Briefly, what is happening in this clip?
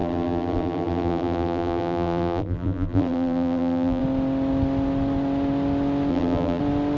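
BMW E36 M3's inline-six engine under hard acceleration on a race track, with wind noise over the outside of the car.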